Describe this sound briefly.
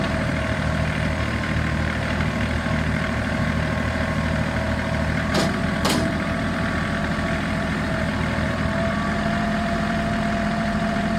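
Kubota L3830 tractor's four-cylinder diesel engine running steadily.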